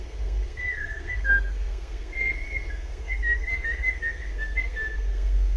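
A person whistling a short tune of quick high notes, some sliding between pitches, from about half a second in until near the end, over a steady low hum.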